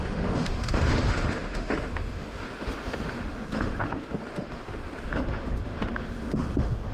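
Mountain bike riding down a bike-park trail: a steady low rumble of wind and tyre noise, with frequent sharp clicks and knocks as the bike rattles over rough ground.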